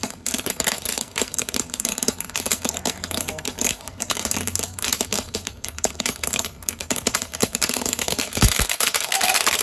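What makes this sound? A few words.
firework fountain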